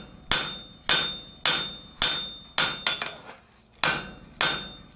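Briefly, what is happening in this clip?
Blacksmith's hand hammer striking a hot steel bar on an anvil, setting down and drawing out the stock for tong jaws.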